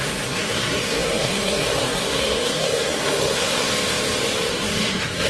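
Fox 2C swing-frame cut-off machine's abrasive wheel grinding through a heavy metal casting: a loud, steady grinding with a whine. Near the end the sound drops off sharply as the wheel comes up out of the cut.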